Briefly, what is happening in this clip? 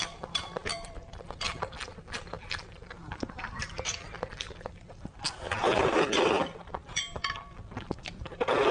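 Close-up eating of spicy glass noodles.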